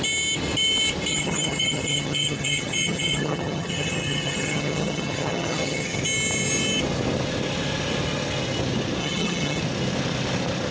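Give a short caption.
Quad bike (ATV) engines running steadily as a convoy drives along. Several bursts of rapid, repeated horn beeps sound over the engines at intervals.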